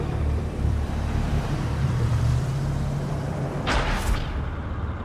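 Low steady rumble with a short whoosh about three and a half seconds in.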